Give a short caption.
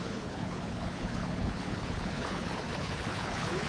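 Four Seven Marine 627 supercharged V8 outboards on a large center-console boat running slowly, a steady low drone over the wash of water.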